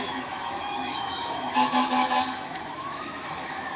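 Fire apparatus horn sounding in two quick clusters of short blasts, one at the start and one about two seconds in, followed by a siren swelling upward in pitch about three seconds in.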